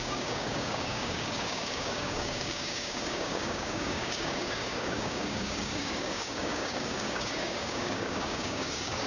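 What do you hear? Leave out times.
Double-stack intermodal freight cars rolling past at close range over a level crossing: a steady rumble of steel wheels on rail with continuous clickety-clack as the wheels cross the rail joints.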